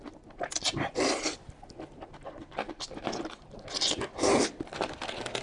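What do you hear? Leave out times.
Close-miked eating: irregular crunching bites and chewing, with a handful of much louder, sharp crunches spread through.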